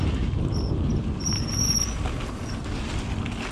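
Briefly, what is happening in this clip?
Mountain bike ridden fast down a dirt forest trail: wind rushing over the microphone over a steady tyre rumble, with the bike rattling and knocking over bumps.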